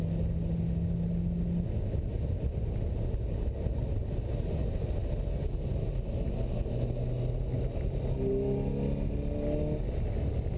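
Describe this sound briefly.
Open-top sports car's engine heard from the cockpit while lapping a circuit: its note climbs through the revs, drops back and climbs again as the car accelerates through the gears and eases off for corners.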